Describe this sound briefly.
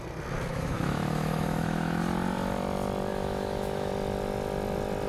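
Single-cylinder scooter engine pulling hard on a racetrack.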